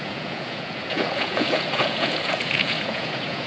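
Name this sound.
fish splashing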